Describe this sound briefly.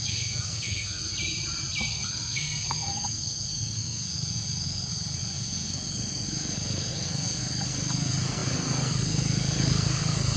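Forest insects shrilling steadily in two high-pitched bands, over a low steady hum.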